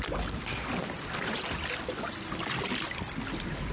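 Choppy lake water lapping and slapping against the side of a boat, with wind rumbling on the microphone and a few irregular sharp slaps.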